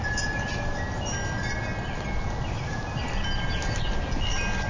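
Wind chimes ringing, several steady tones overlapping and fading in and out, over a low, steady background rumble, with a few faint clicks.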